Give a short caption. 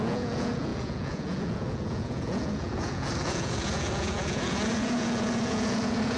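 Motocross bike engine heard from an onboard camera, very loud throughout, its revs rising and falling as it is ridden around a dirt supercross track.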